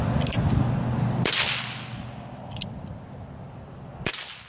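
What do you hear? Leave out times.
Number 11 percussion caps fired one at a time on an empty Pietta 1858 Remington Sheriff cap-and-ball revolver.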